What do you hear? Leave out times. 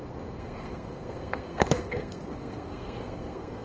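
A few light clicks and knocks of a fork and sauce bottle against a ceramic bowl on a wooden cutting board.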